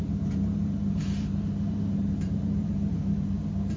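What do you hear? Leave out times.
Oven running with a steady low hum, with scattered faint ticks at irregular spacing.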